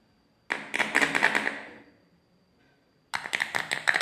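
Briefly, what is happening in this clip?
Rapid crackling clicks in two bursts.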